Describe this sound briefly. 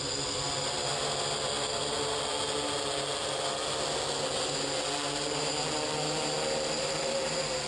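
XAircraft DIY-Hexa hexacopter's six electric motors and propellers buzzing in flight. Several pitches waver together as the throttle is adjusted.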